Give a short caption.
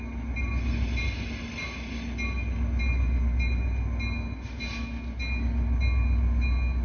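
Pair of diesel locomotives moving slowly, their engines rumbling.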